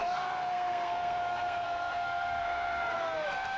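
One long sustained high note in a live blues performance, held for about three and a half seconds and sagging in pitch as it dies away, with little else under it.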